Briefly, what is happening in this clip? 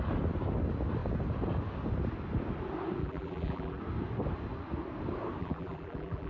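Jet engines of a Boeing 737 airliner on landing approach, a broad rushing noise that slowly fades as the plane passes by, with wind gusting on the microphone.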